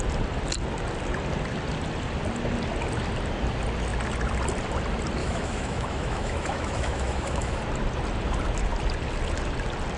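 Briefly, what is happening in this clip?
Steady rush of river current flowing over a shallow, riffled stretch.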